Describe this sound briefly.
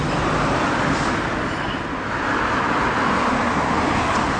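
Street traffic going by, with motor vehicles passing.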